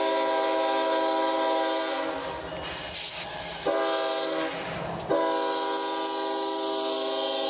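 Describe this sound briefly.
Iowa Interstate diesel locomotive sounding its air horn, a chord of several notes, as it approaches and passes close by.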